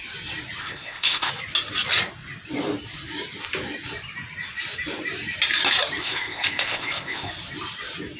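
Metal spoon clinking and scraping against a ceramic bowl while a cream mixture is spooned out: a few short, sharp clinks, the loudest about five and a half seconds in.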